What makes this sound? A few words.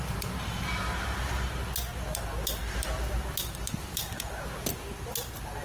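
torch lighter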